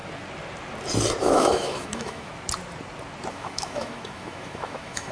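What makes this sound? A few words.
eating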